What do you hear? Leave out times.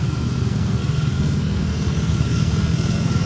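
Motorcycles riding in a column, heard from one of them on the move: a steady, loud low rumble of engines and road noise with no breaks.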